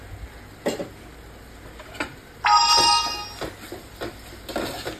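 A metal spoon stirring a prawn curry in an aluminium pot, with scattered knocks of the spoon against the pot. A little under three seconds in there is a brief bright ringing tone of several steady pitches, lasting just over half a second.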